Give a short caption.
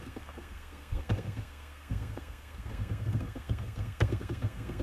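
Typing on a computer keyboard.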